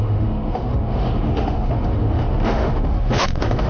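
Car driving through heavy rain on a soaked road, heard inside the cabin as a steady loud rumble of tyres and engine. A bit over three seconds in, a sudden loud rushing hiss as a sheet of road spray hits the windscreen.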